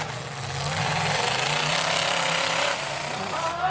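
Demolition derby cars' engines running and revving together, a steady loud engine noise with no single crash standing out.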